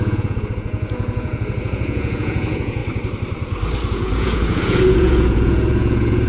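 Motorcycle engine running steadily under way, with an even pulsing beat; it swells louder, with a deeper rumble, from about three and a half seconds in, easing back near the end.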